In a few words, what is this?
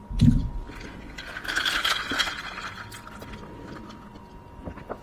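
straw sipping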